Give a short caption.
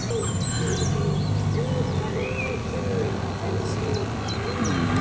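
Small birds chirping in short, high, falling notes, with a low call repeated over and over underneath.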